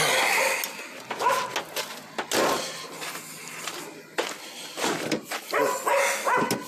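A dog barking in short bursts, the loudest near the start and several more towards the end, with a single sharp knock about two and a half seconds in.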